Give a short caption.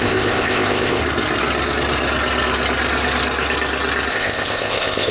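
1968 Ford Mustang Fastback V8 running loud with its exhaust cutouts open, so the exhaust bypasses the mufflers.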